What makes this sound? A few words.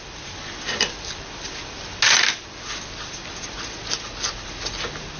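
impact wrench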